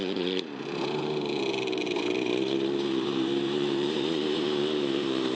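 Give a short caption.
Small go-kart engines revving up and down over and over as the karts accelerate and lift off through the corners of an ice track, with a few abrupt breaks.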